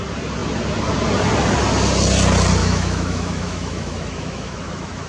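A motor vehicle passing by: its sound swells to a peak about two and a half seconds in, a low hum under a rushing noise, then fades away.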